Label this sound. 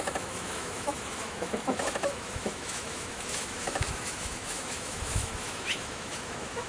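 chicken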